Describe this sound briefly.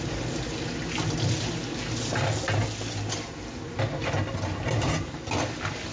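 Tap water running steadily into a stainless steel sink as dishes are washed by hand.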